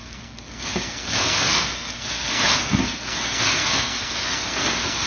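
Thin plastic wrapping rustling and crinkling in uneven swells as it is pulled off a compressed dog bed, starting about a second in.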